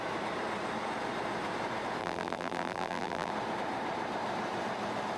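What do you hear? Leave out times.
Ural army truck's engine running steadily as it tows a MiG-35 fighter jet on a tow bar.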